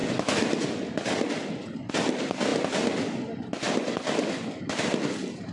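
Repeated gunshots: sharp cracks about every second or so, each trailing off in an echo, over a steady din of activity.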